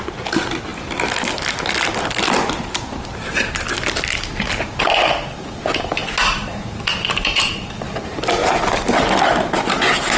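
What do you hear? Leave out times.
A coffee grinder being unboxed: cardboard flaps and plastic wrapping rustling and crinkling in irregular bursts, with a few sharp clicks as parts are handled.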